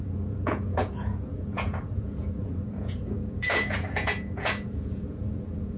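Tableware clinking at a meal: a ceramic mug set down on the table and a metal spoon tapping and scraping in a soup pot. There are a few light knocks first, then a short cluster of louder clinks with a brief ring about three to four and a half seconds in.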